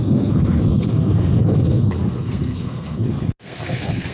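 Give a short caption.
Wind rumbling on the microphone over water sloshing in a flooded rice nursery bed as it is worked and a wooden levelling log is dragged through the mud and water.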